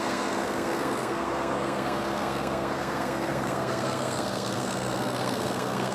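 Sonalika DI-55 tractor's diesel engine running hard under heavy load, steady and loud, as it drags an 8-foot rotavator in low second gear through deep sandy soil, the rotavator blades churning the earth.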